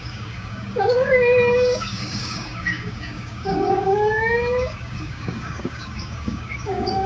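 Domestic cat meowing three times, faintly, each meow about a second long and rising in pitch.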